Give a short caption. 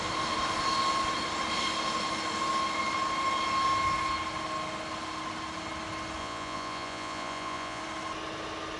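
Flight-line machinery running: a steady high whine over a rushing hiss, from aircraft and ground support equipment on the ramp.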